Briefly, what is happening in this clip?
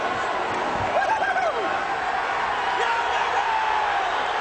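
Large arena crowd cheering and shouting in a dense, steady wash of voices, with scattered low thumps.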